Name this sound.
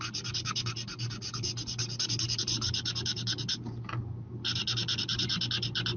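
marker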